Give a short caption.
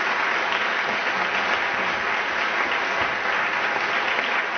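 A group of people applauding steadily.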